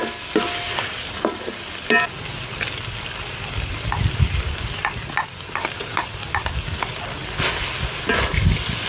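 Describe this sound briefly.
Shrimp stir-frying with fish sauce and seasonings in a hot pan.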